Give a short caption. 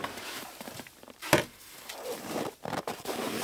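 Snow shovel scooping and scraping through packed snow in repeated strokes, with snow tipped into a metal stockpot.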